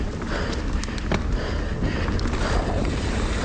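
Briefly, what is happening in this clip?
Mountain bike descending a dirt trail at speed, recorded on an action camera: steady wind buffeting the microphone and tyres rumbling over the ground, with frequent rattles and knocks from the bike over rough terrain.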